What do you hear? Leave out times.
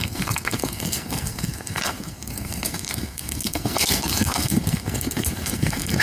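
Sheep grazing at close range on giant reed shoots, with irregular crisp snaps and crunches of biting and tearing stalks and rustling crackles from the dry cane and leaf litter underfoot.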